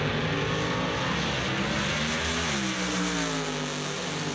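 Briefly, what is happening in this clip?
Drag race car engine at full throttle, loud and steady.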